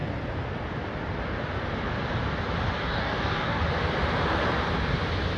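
Steady rushing noise with wind buffeting the microphone in a gusty low rumble.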